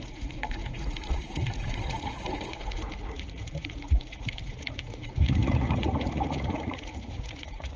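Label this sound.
scuba bubbles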